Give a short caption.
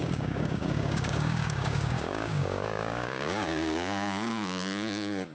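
KTM four-stroke motocross bike's single-cylinder engine under hard riding, revving up and dropping back again and again as the rider works the throttle and shifts. The engine sound breaks off briefly a few times.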